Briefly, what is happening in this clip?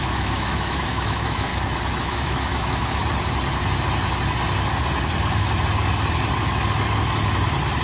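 Mack Granite rolloff truck's diesel engine running steadily while the hoist lowers the tipped compactor container back onto the frame.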